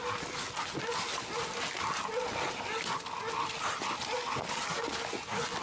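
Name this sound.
dog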